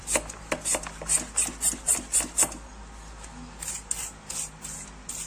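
A hand pump sprayer on a plastic soft-drink bottle, first pumped with quick rubbing strokes, about four a second, to build pressure. From about four seconds in it sprays water in short hissing bursts.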